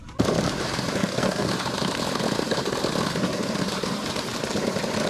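Ranger bass boat running through a narrow, shallow creek: a steady engine drone mixed with water rushing and splashing at the bow. It starts abruptly about half a second in.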